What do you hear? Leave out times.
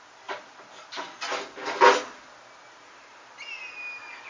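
Wooden boards knocking and clattering against a metal trailer bed as they are set down and shifted, in three bunches of sharp knocks.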